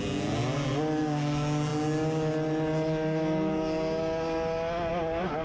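50cc two-stroke youth dirt bike engine revving up as the bike accelerates, then holding high revs, with a brief dip in pitch about five seconds in.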